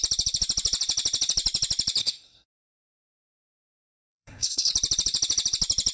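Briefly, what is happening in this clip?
Recorded calls of a cililin (crested jay) and a kapas tembak bulbul on a songbird mastering track.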